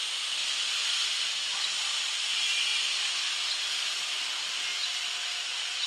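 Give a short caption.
A steady high-pitched hiss.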